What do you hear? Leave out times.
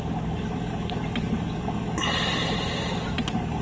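A steady low mechanical hum.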